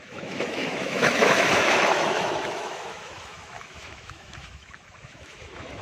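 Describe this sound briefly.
Ocean surf.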